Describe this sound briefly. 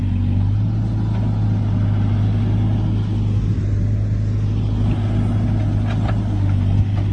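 Diesel tractor engines running steadily at low revs, their pitch stepping up and down a little as the throttle changes.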